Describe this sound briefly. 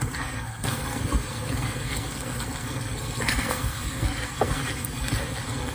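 A spatula stirring and scraping sauced pork and vegetables in a frying pan, with a light sizzle and clicks of the utensil against the pan.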